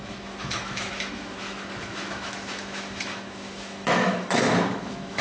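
Kitchen scissors snipping through a thin lavash flatbread, faint crisp cuts, followed by two loud knocks about four seconds in.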